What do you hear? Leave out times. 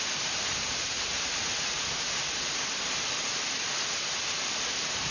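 Waterfall cascading over boulders: a loud, steady rush of falling water.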